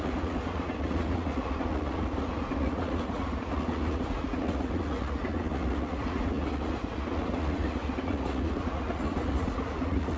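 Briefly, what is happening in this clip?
A train running past at speed, its wheels clattering rapidly over the rails.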